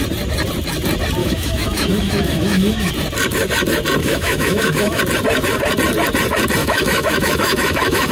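Hacksaw blade sawing through a PVC plastic pipe in rapid back-and-forth strokes. The sawing starts light and gets louder and quicker from about three seconds in.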